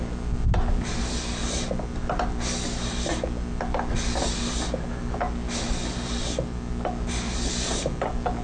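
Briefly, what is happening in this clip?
Curtiss OX-5 V8 aircraft engine being turned over slowly by hand: its exposed valve gear clicks and clacks as the springs, pull tubes and followers work.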